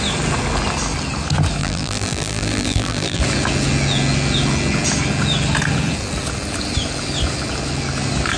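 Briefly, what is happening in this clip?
Water simmering in a small frying pan heated by a homemade induction coil, a faint bubbling crackle over a steady low electrical hum, with a few sharp clicks.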